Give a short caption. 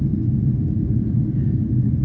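Steady low rumble of jet airliner cabin noise in cruise flight: engine and airflow noise heard inside the cabin.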